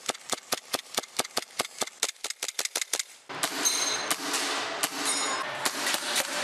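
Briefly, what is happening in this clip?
Airsoft replica guns firing one after another, a series of different guns including a bolt-action sniper rifle and pistols. Sharp single shots with short gaps.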